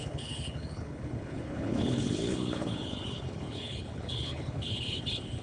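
Diesel tractor and motorcycle engines running in a slow-moving procession, a steady low rumble, with short high-pitched tones sounding on and off over it.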